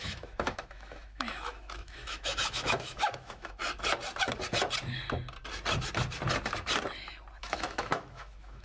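Hacksaw blade cutting through the hard shell of a cooked giant lobster claw, with repeated rasping back-and-forth strokes. The sawing pauses briefly about seven seconds in, then resumes.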